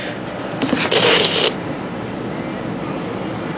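Steady outdoor background noise, with a short rustle about a second in and a brief click near the end.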